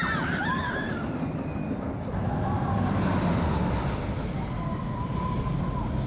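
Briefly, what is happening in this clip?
Steel roller coaster train rumbling along its track with riders screaming.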